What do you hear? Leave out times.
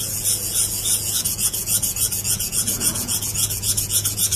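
Steel chisel back being lapped on a wet diamond plate: quick, even back-and-forth scraping strokes in several runs with short pauses. The back is being flattened to remove a large burr.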